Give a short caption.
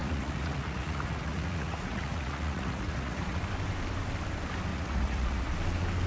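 Busy city traffic.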